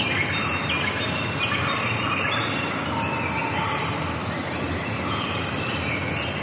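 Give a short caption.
Steady, high-pitched chorus of forest insects, with short scattered chirps lower in pitch beneath it.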